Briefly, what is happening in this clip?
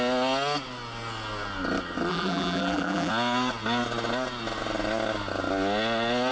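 KTM SX 125's two-stroke single-cylinder engine revving hard under way, its pitch climbing and falling back several times as the rider works the throttle.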